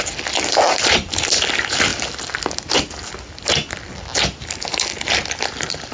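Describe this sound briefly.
Glossy slime mixed with foam beads being squeezed and kneaded by hand: a run of irregular wet clicks, pops and crackles as air pockets burst and the beads are pressed.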